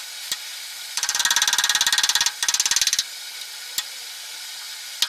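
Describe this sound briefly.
A carving tool gouging flutes along a cherry-wood citrus reamer.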